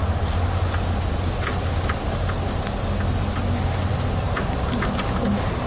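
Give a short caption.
Steady high-pitched chorus of night insects, with scattered faint sharp clicks of white-tailed deer crunching corn.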